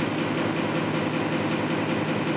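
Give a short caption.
Small diesel shunting locomotive's engine running steadily at a low, even note.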